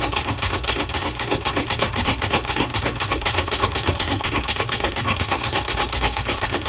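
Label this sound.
solenoid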